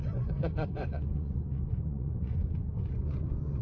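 Steady low rumble of a car's road and engine noise heard inside the moving cabin, with a man laughing over it for about the first second.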